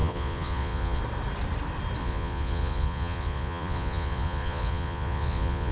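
Insects chirring in a high, steady buzz that comes in stretches of about a second with short breaks between, over a low rumble.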